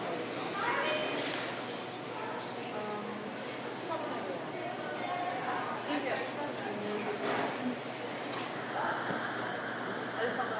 Vassar College, Raymond Avenue, Poughkeepsie, NY, USA - Deece
Recorded inside the ACDC (Deece) at around 11 AM on Monday morning. Recorded with an iPhone
2 March 2015, 11:00